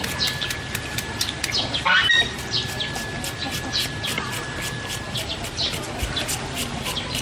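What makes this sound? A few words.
cucumber shredding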